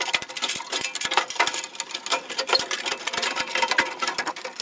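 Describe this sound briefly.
Wires and push-on connectors being handled and fitted onto a furnace control board.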